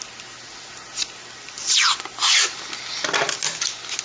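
Kapton tape pulled off its roll in two quick pulls, each a short screech that falls in pitch, followed by light crackling and clicks as the tape is handled.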